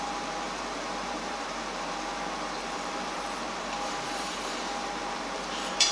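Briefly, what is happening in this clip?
A steady hum with a constant tone runs throughout.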